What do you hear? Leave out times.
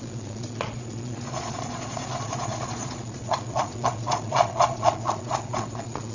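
Roasted makhana (fox nuts) rattling in a stainless steel bowl as the bowl is shaken to mix in chaat masala.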